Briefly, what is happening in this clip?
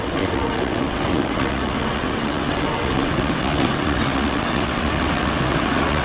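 An Irish Rail diesel multiple-unit railcar approaching and running past, its diesel engine and wheels growing steadily louder until it is close.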